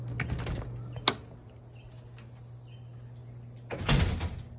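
A door being opened: a short rattle, then a single sharp click of its latch about a second in. A brief clatter or rustle follows about four seconds in.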